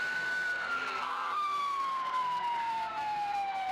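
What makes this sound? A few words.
siren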